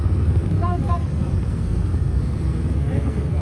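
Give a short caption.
Street traffic rumbling steadily, with people talking in the background.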